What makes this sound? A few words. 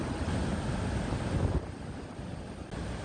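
waterfall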